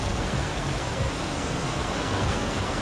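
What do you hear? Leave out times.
Steady wash of ocean surf and wind, an even hiss with no let-up.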